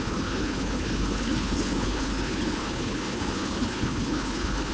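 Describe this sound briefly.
Steady hum and whir of running machinery with fans, unchanging throughout, with a few faint ticks.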